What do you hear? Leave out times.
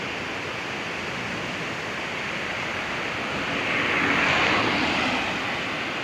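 Steady rushing of a rocky mountain river's rapids.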